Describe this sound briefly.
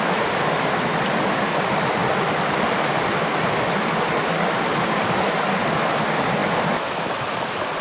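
Mountain stream rushing over rocks.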